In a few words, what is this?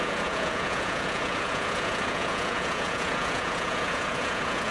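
siren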